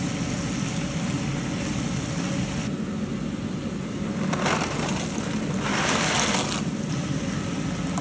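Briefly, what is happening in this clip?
Dry brown rice penne poured from its cardboard box into a pot of boiling water.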